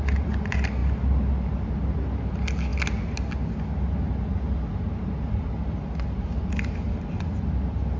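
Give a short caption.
Hard plastic toy French fries and their plastic carton clicking and clattering as they are handled, pulled out and slid back in.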